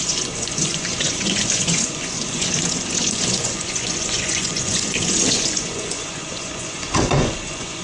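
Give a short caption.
Kitchen tap running into a sink during hand dishwashing. Now and then a plate or mug knocks against the sink or other dishes, and these knocks are the loudest sounds.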